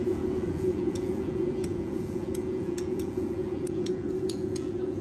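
Light clinks of a metal spoon against a china plate and the rim of a wok, about a dozen scattered through, as minced pork is scraped into boiling water. Underneath runs a steady low roar from the stall's gas burner and the busy food court.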